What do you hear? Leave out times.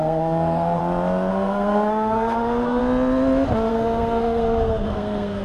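Kawasaki ZX-25R's 250 cc inline-four running through an aftermarket Yakuza R7 exhaust at low road speed, its pitch following the throttle.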